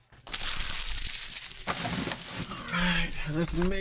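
Foil trading-card pack wrappers crinkling as they are handled. A voice starts about three seconds in.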